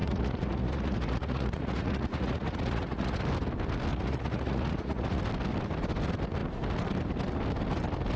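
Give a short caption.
Wind buffeting the microphone of a moving Polaris RZR side-by-side, over the steady noise of the vehicle running off-road.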